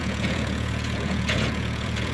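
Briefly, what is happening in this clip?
Tractor engine running steadily while pulling a Massey Ferguson 124 square baler through windrows. A few sharp knocks come from the baler at work.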